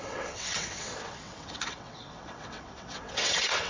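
A steel tape measure's blade retracting into its case with a brief rattling whir that ends in a sharp snap near the end, after a few faint clicks of handling.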